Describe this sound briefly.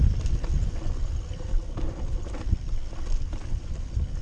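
Mountain bike descending a dirt forest trail, heard from a handlebar-mounted camera: wind buffeting the microphone, tyres rumbling over the ground and the bike rattling and knocking over bumps.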